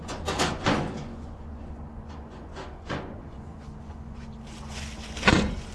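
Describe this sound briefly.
Metal parts and hardware of a Dyna-Glo vertical smoker clicking and knocking as it is assembled.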